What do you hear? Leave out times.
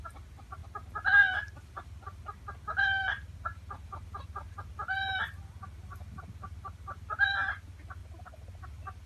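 Junglefowl hen clucking.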